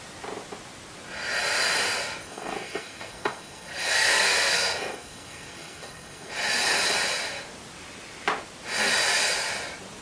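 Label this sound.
breathing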